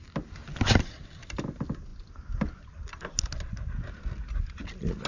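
Scattered knocks and clicks from a small fishing boat and a spinning rod and reel being handled, over a steady low rumble. The loudest knock comes about half a second in.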